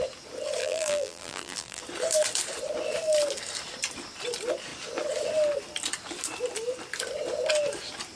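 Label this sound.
dove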